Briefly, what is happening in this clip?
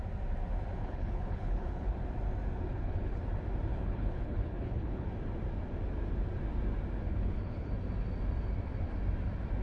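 Freight train rolling past at close range.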